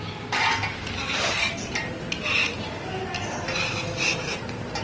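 Hand-held swivel peeler scraping the skin off an apple in short, irregular strokes, with a louder sharp click about half a second in.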